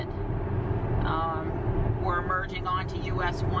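Steady road and tyre noise inside the cabin of a Tesla Model X, an electric car with no engine sound, cruising at highway speed. A voice talks over it from about a second in, with a short gap about two seconds in.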